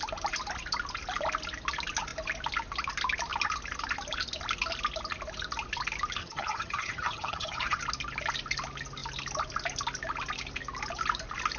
Lithuania, Utena, evening at the dripping tube
dripping tube in the fields, hungry cow, tractors and towns hum in the distance
8 November 2011